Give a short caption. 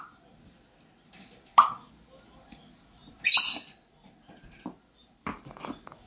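African grey parrot making scattered short sounds.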